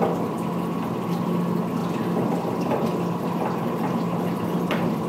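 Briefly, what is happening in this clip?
Water running steadily through the clear pipes of a small pipeline pigging test rig.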